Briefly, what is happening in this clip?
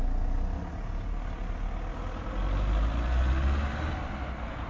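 Road traffic.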